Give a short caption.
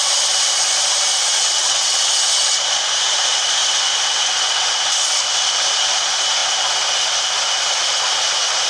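Sawmill band saw running steadily and cutting timber, a loud continuous whirring hiss without a break.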